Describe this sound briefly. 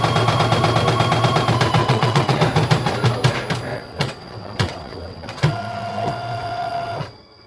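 CNY E900 portable computerized embroidery machine stitching rapidly and evenly.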